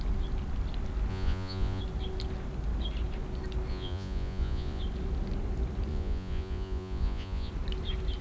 Small fishing port, Small fishing village, dog, bird, Binaural recordings, Sony PCM D100+ Soundman OKM II